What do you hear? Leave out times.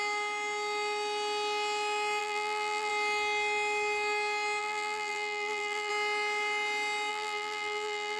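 E57 electromechanical civil-defence siren sounding a test alarm. Its tone first falls as it coasts down.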